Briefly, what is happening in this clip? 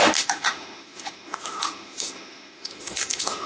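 Handling noise as a Nook Tablet is lifted out of its cardboard box tray: a scattered run of sharp clicks and taps.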